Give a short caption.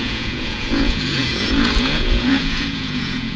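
Dirt bike engine revving hard and easing off again and again as it is ridden around a motocross track, heard from a helmet camera, with noisy rushes and clatter from the ride over the rough ground.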